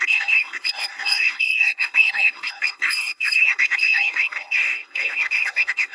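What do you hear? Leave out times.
Wild geese honking.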